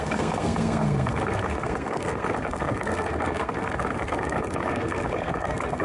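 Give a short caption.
Shopping cart being pushed along pavement, its wheels and wire basket rattling steadily.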